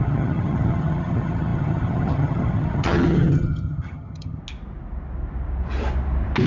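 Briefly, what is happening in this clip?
Shots from a Spanish 1892 regulation revolver firing full-charge .32-20 Winchester rounds in an indoor range, each with a short reverberant tail.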